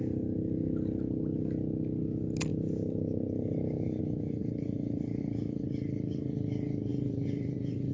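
An engine running steadily, its pitch easing down a little about halfway through, with a sharp click just after the start and another about two seconds in.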